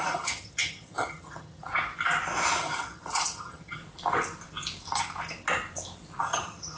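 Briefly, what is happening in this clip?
Close-up wet mouth sounds of eating a whole live octopus: slurping, sucking and squelching as the tentacles are chewed and pulled at the lips, in a rapid, irregular run of wet smacks and clicks.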